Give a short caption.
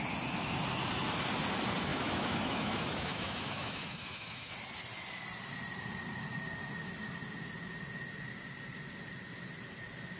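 F-16D jet engine running with a steady high whine.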